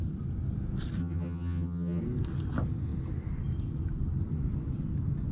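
A steady, high-pitched insect chorus, typical of crickets, with a low rumbling noise underneath and a few faint clicks.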